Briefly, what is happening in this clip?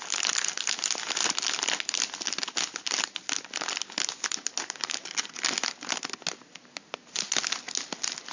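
Hands crinkling and scrunching a shiny Butterkist toffee popcorn bag in long, dense bouts of crackling.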